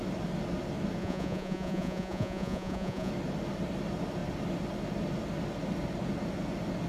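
Steady low background hum of room noise, even throughout with no distinct events.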